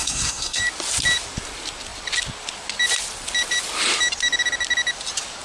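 Handheld metal-detecting pinpointer beeping at one high pitch: a few short beeps, then a steady tone for under a second about four and a half seconds in, the sign of metal close to the probe tip. Soil crunches and scrapes as the probe works through the loose earth of the hole.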